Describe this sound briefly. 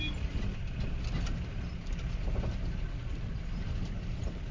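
Jeep engine pulling over a rough dirt track, heard from inside the vehicle as a constant low rumble, with scattered knocks and rattles from the body and suspension over the ruts.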